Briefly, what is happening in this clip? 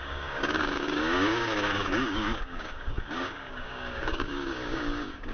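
Husqvarna dirt bike engine under load.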